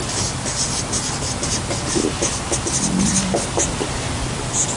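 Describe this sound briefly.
Dry-erase marker writing on a whiteboard: faint squeaky strokes in short runs, with a few soft taps, over a low steady hum.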